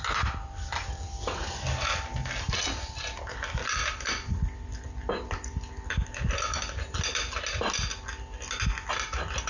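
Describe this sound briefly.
A Yorkshire terrier eating from a stainless steel bowl: irregular clinks and clicks as its mouth and the food knock against the metal bowl.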